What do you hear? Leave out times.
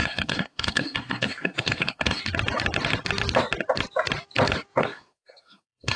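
Cloth duster rubbing over a whiteboard in rapid back-and-forth strokes, erasing it.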